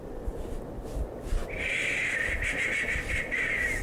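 A person crying softly, sniffling and breathing unevenly, getting louder about two seconds in.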